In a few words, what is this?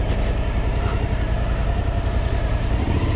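machinery rumble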